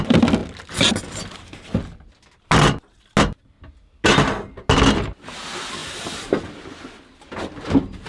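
Camp cookware and a portable butane stove's hard plastic case being handled and set down on a folding table: a string of separate clanks, knocks and thunks, with a short scraping rush about six seconds in and a last thump near the end.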